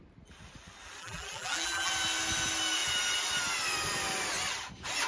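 KPT KDD12V 12 V cordless drill-driver driving a hex-head screw into steel: the motor and gear whine builds up, holds for about three seconds with the pitch sagging slightly under load, then stops suddenly, followed by a brief sharp knock.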